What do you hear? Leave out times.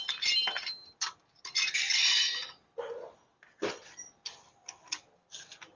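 Metal clinks and clanks of spring compressor clamps being fitted onto the coil spring of a Ford Fiesta front shock absorber.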